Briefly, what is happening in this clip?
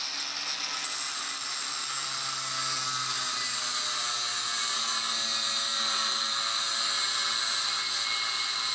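Angle grinder with an abrasive cutting disc running steadily at full speed with a high whine, cutting into the steel shell of a refrigerator compressor.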